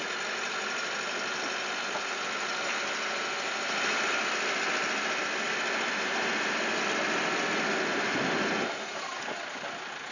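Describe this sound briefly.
Caterpillar D7 bulldozer's diesel engine running while the dozer pulls a plow. The sound swells and eases.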